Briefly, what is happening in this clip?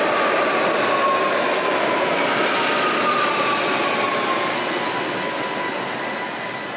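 Guadalajara light rail train running past along the platform of an underground station: a loud rumble of steel wheels on rail with high wheel-squeal tones, one of them sliding slowly down in pitch.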